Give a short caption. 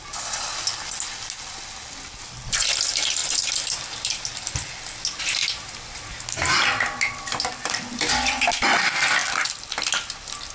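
Paal bun batter balls deep-frying in a steel kadai of hot oil.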